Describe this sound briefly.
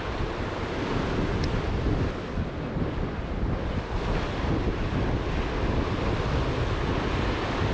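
Rough sea surf breaking and washing over shoreline rocks, with wind buffeting the microphone: a steady rush of noise without pause.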